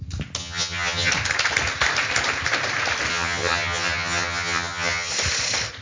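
Audience applauding: many hands clapping, starting suddenly, holding steady, then dying away near the end.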